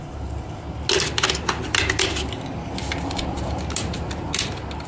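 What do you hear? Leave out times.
Hard plastic clicks and clacks from handling a battery-powered plastic toy: cylindrical batteries clicking into its battery compartment and the plastic shell knocking as it is turned and pressed. The clicks come irregularly throughout, with a few louder knocks.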